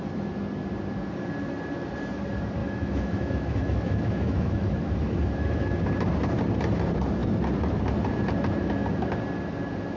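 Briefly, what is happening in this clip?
Ring rolling machine running as it rolls a red-hot steel ring: a steady machine drone with several held tones.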